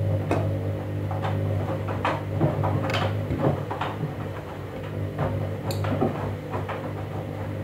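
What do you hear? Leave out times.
Candy front-loading washing machine turning its drum for a wash tumble.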